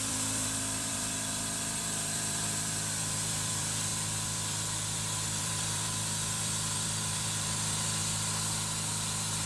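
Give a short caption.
CNC milling machine's end mill cutting a metal T-piece under flood coolant: a steady machining whine over the hiss of coolant spray.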